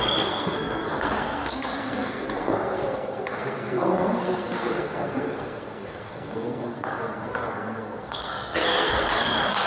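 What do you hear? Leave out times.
Table tennis rallies: the ball clicking sharply off the players' bats and bouncing on the table in runs of quick ticks, with pauses between points.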